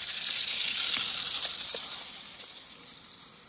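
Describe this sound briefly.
Walther Stabil clockwork spring motor whirring as its small metal-kit vehicle runs along a steel rail.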